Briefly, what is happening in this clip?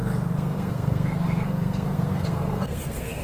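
Outdoor ambience.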